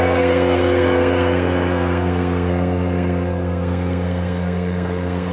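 Ventrac 4500 compact tractor's engine running steadily while it drives a power rake through loose soil, gradually getting quieter.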